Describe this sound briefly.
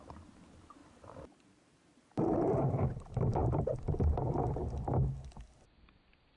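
Water heard at and under the surface.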